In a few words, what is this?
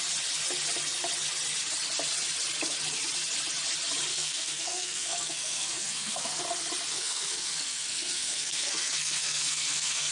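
faucet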